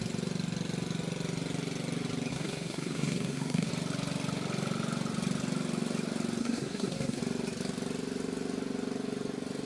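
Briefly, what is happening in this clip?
Briggs & Stratton Model 8 single-cylinder engine on a 1950s David Bradley walk-behind tractor, running continuously while the tractor is driven along, its pitch wavering slightly.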